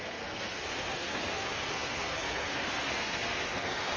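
Steady rushing of fast-flowing river water, an even noise with no distinct events.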